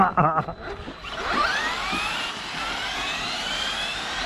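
Brushless electric RC car motor whining as the car accelerates: the pitch climbs from about a second in, then holds high over the hiss of the tyres on the ground.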